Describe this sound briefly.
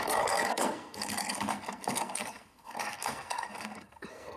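Hard plastic toy train cars clicking and clattering as they are handled and their couplings pushed together, with knocks against a wooden floor.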